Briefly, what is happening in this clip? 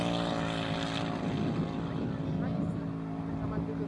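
Rally motorcycle engine running flat out at high speed, a steady high note that wavers briefly a few times and grows louder as it approaches.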